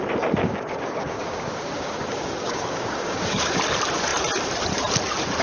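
Calm water lapping gently: a soft, steady wash with small splashes, growing a little brighter about three and a half seconds in.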